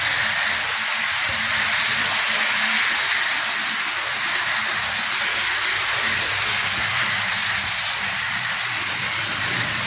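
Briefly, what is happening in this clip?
Lima Re 4/4 model electric locomotive and its coaches running on H0-scale track.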